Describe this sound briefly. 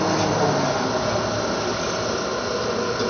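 1950s Do-All vertical band saw running, its wheels and blade turning with a steady machine hum.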